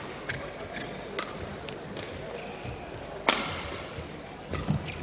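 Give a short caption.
Badminton rally.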